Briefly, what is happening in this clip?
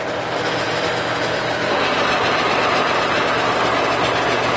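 Kearney & Trecker horizontal milling machine switched on and running steadily.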